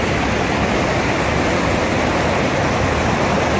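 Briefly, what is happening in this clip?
Mountain creek rapids rushing over rock ledges: a steady, unbroken roar of whitewater.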